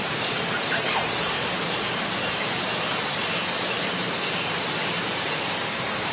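Steady insect hiss of forest ambience, with a few short, high chirps about a second in.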